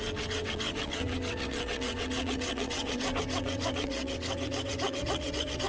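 Folding hand saw cutting through a dry, weathered driftwood branch, rasping in quick, even back-and-forth strokes.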